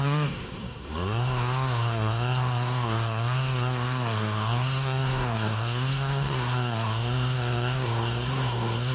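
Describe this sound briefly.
KAAZ URP260AL-TB26 25cc brush cutter engine running at high revs while cutting grass, its pitch wavering up and down as the load changes.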